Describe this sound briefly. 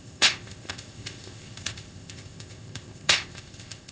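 Fireplace fire crackling: a steady low rumble broken by frequent sharp snaps and pops, with a few much louder pops standing out.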